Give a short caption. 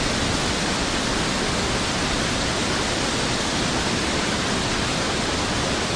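Steady, even roar of rushing water, spread from deep bass to high hiss, with no breaks or changes.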